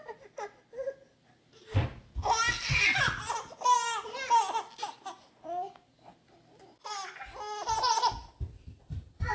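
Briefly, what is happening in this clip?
A baby laughing in several bursts of high-pitched giggles separated by short pauses.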